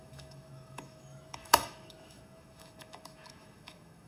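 Light clicks and taps of fingers handling the pawls and locking spring clip inside a Mobylette moped's recoil starter housing, with one sharper knock a little under two seconds in.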